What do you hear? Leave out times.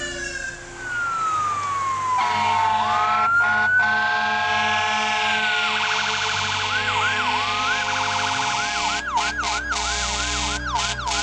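Fire apparatus sirens passing in convoy, overlapping wails and yelps.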